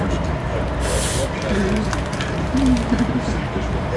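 Steady low rumble of a moving Amtrak Auto Train heard from inside the passenger car, with a brief hiss about a second in and a few quiet murmured words.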